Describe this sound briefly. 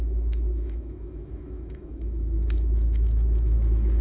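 Small metal clutch parts of a model engine clicking as they are handled and fitted together by hand.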